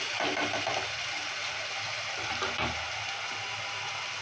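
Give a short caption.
Chopped onions sizzling steadily in hot oil in a nonstick pot.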